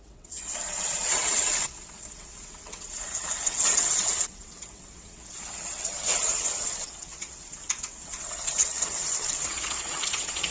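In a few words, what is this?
frying food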